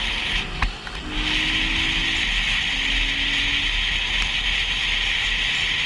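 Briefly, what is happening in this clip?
Motorcycle engine running under way, revving up and shifting through the gears in short steps, under a steady rush of wind on the bike-mounted microphone.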